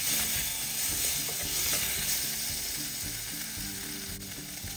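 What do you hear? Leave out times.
Onions, tomato and spices frying and sizzling in a clay curry pot while a wooden spoon stirs them.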